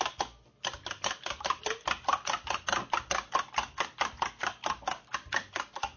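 Metal spoon beating raw eggs in a stainless steel bowl, clicking rapidly against the bowl at about seven strokes a second, with a brief pause under a second in.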